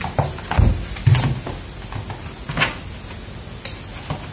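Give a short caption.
Mostly quiet, with a few faint soft knocks and taps.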